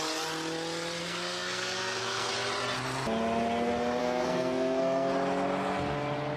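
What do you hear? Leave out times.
Engines of several vehicles accelerating past one after another, each engine tone rising in pitch as it goes.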